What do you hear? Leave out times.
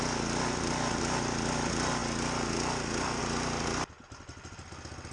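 Log splitter's 6.5 HP single-cylinder gasoline engine running steadily with no hydraulic load, because a failed pump-to-engine coupler leaves the hydraulic pump undriven.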